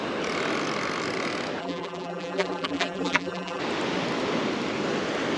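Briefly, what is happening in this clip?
Ocean surf washing in steadily, with wind on the microphone.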